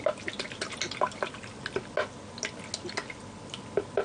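Toothbrush being rinsed in a bowl of water: irregular small splashes and drips, the loudest about two seconds in.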